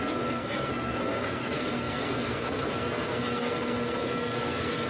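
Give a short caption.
Electrolux top-loading washing machine running with a load of bed sheets in water: water swishing round the tub over a steady motor hum and a thin high whine.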